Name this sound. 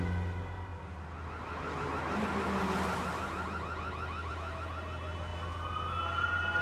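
siren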